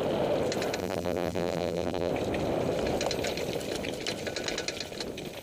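Mountain bike descending loose gravel, then rock slabs: a rough rolling noise that fades, then a quick run of clicks and rattles from the bike jolting over the rock, thickest about three and a half to five seconds in.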